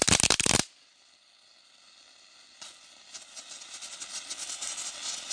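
Skull-shaped novelty firework fountain spraying sparks with a dense crackling hiss that stops abruptly about half a second in. After a short quiet pause, a fainter crackling fizz starts about halfway through and grows steadily louder as the firework burns bright again.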